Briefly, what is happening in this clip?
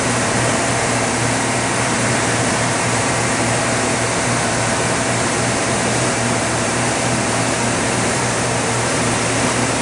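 Steady hum of an idling CNC bridge mill, with fans and pumps running: a low drone with several steady tones that neither rise nor fall, and no axis movement or cutting.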